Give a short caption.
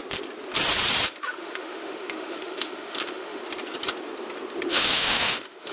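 Brother KH710 knitting machine's carriage pushed back and forth across the needle bed, knitting rows.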